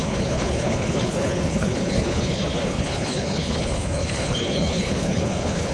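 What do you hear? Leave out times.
Woodland ambience: a steady low hiss with faint, short high chirps scattered throughout.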